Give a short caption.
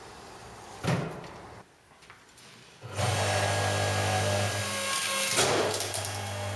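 Electric hydraulic log splitter.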